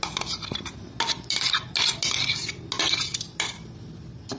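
Metal spoon scraping and clinking against a stainless steel grinder jar and a glass bowl as thick mango puree is scooped out. A quick run of short scrapes and knocks that stops about a second before the end.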